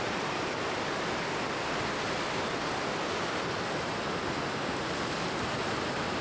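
Ocean surf breaking on the shore, heard as a steady, even wash of noise.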